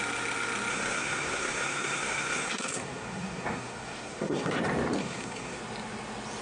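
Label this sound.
cassette deck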